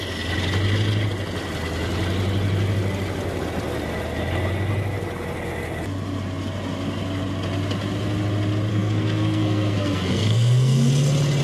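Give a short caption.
Amphibious Assault Vehicle's diesel engine running with a low drone as the tracked vehicle drives up out of the water.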